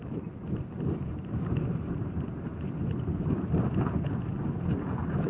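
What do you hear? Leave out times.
BMW roadster driving slowly over a cobblestone street, heard from inside the car: an uneven rumble of tyres on stone, with small knocks from the bumps, over the engine.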